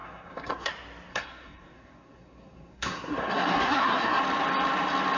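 Dufour 221R milling machine's drive coasting down, then four sharp clicks of its controls during the pause. About two and a half seconds in it starts up abruptly and runs steadily with a whine.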